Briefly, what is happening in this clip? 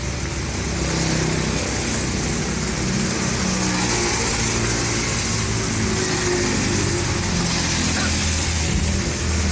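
Motor traffic passing on a wet road.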